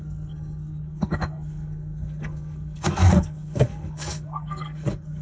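Light clicks and knocks of crockery being handled as crispy fried onions are tipped off a small ceramic plate onto a noodle bowl, with a louder knock about two and a half seconds in, over a steady low hum.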